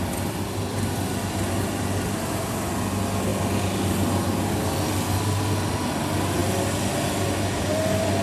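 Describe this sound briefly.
Kubota DC70 crawler rice combine harvester's diesel engine running steadily under heavy load, with a steady low drone, as its tracks churn through deep, sticky paddy mud.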